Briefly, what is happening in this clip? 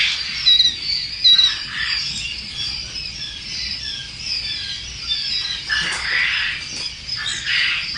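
Hundreds of young poultry chicks peeping at once: a constant, dense chorus of overlapping high chirps that swells and dips without ever pausing.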